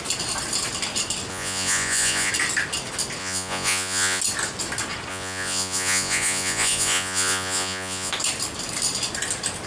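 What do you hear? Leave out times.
Nine cats eating together from small bowls: a dense, irregular clatter of crunching and clinking against the bowls.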